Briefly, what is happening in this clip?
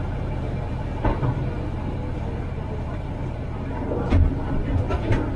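Tram running along the track with a steady low rumble, broken by sharp knocks.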